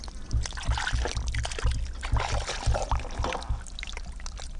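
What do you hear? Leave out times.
Hands splashing, scooping and squelching through shallow muddy water and soft mud, in irregular splashes and sloshes while catfish are caught by hand.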